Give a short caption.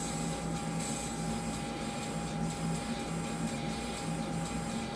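A steady mechanical hum with a constant whine, the low part of the hum pulsing on and off, like a small machine running.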